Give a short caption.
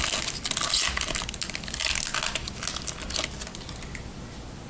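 A foil trading-card pack (2021 Panini Prizm Draft Picks) being torn open.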